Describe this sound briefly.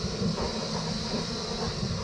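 Water jetting from a hand-held hose spray nozzle against a car's underbody and spattering down onto wet pavement, washing mud off, with a steady hiss and a low rumble throughout.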